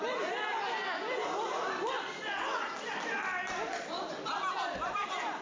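Many voices shouting and talking over one another from spectators around an MMA cage during a fight, in a large hall.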